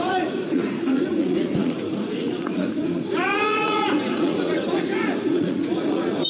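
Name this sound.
referee whistle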